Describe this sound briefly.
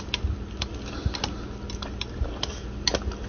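Small wire whisk stirring a thick creamy sauce in a glass bowl, its wires ticking lightly and irregularly against the glass.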